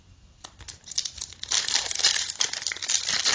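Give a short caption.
Foil wrapper of a Yu-Gi-Oh! booster pack being torn open by hand: a few light handling clicks.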